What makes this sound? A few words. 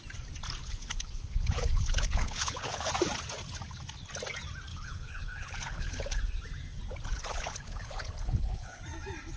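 water splashing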